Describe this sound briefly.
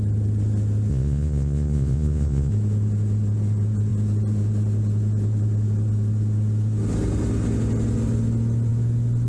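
Robinson R44 helicopter heard from inside the cabin: the piston engine and rotor running with a loud, steady low drone.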